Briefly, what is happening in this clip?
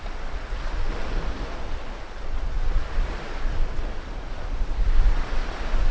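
Small sea waves washing on a rocky shore.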